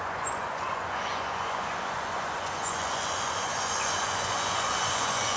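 Steady distant transport noise that grows a little louder from about halfway, when a thin, high, steady whine joins it. A single short, high chirp sounds near the start.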